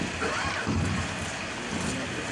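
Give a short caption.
Indistinct voices over a steady background hiss.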